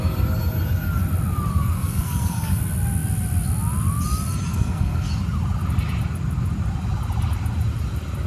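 A siren wailing, its pitch sliding slowly up, down and up again before fading out about five seconds in, over the steady low rumble of a passing double-stack intermodal freight train.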